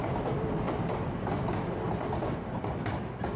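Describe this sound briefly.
TransPennine Express Class 185 Desiro diesel multiple unit passing.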